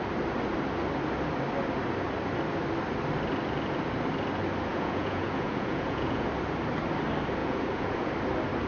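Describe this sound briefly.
Small DC motor of a bench-top DC motor speed-control trainer running with a steady whir. It is being brought up to about 1200 rpm under closed-loop control with the eddy current brake off.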